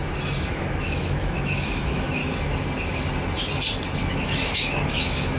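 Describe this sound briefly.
A budgerigar warbling and chirping.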